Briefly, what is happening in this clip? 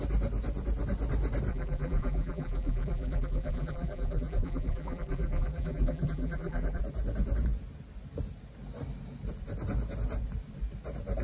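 Coloured pencil shading on paper: faint, scratchy strokes going back and forth in runs, broken by short pauses.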